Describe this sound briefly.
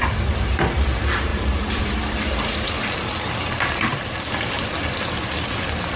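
Vegetables sizzling in oil in a cooking pot as bottle gourd slices are added and stirred with a wooden spatula.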